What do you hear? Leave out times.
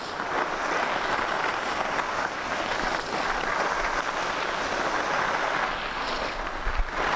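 Skis scraping and carving on firm groomed snow through quick linked turns, the hiss swelling and easing with each turn, over wind buffeting the microphone.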